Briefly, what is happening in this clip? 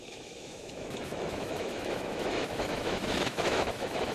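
Ski or board edges scraping and hissing across snow on a fast descent, swelling and fading with each turn, mixed with wind rushing over a helmet camera's microphone.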